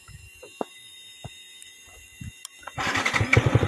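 A few faint clicks in near silence, then about three seconds in a Yamaha MT-15 single-cylinder motorcycle engine comes in and runs with an even, rapid beat, growing louder.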